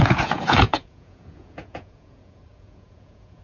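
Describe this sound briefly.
Hands handling a fabric drone shoulder bag and cardboard packaging.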